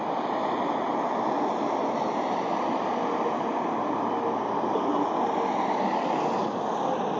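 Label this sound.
road traffic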